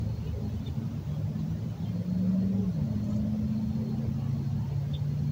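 A distant engine droning steadily over a low rumble. Its pitch shifts once, about two and a half seconds in.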